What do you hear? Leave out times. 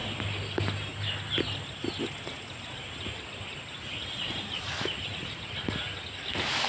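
Rural field ambience: birds chirping faintly over a low steady hum.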